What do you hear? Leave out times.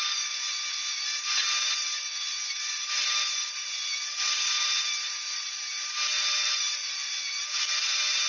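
A table saw running and cutting rabbets along pine 2x2 frame stock, with a steady, high, whining saw noise.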